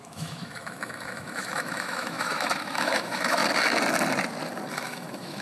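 Skateboard wheels rolling over rough asphalt: a grainy, crackling rumble that grows louder over the first few seconds, is loudest as the board passes close, then eases off a little.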